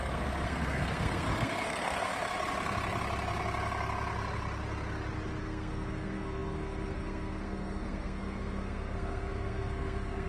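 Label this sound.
tractor engine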